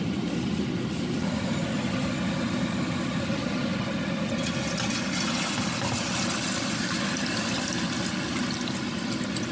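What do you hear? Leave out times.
Ground pork and egg patty sizzling steadily as it fries in oil in a pan.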